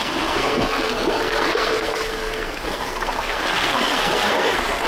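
Low surf washing softly and steadily onto a sandy beach, with a faint steady hum for about two seconds near the start.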